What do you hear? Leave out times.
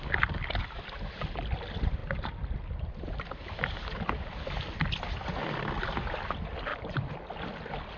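Water lapping and slapping against the hull of a drifting jet ski.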